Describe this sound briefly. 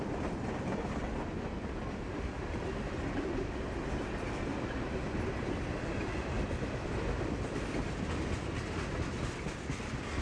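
Freight train of boxcars and tank cars rolling past close by: a steady rumble of steel wheels on rail, with repeated clicks as the wheels cross rail joints.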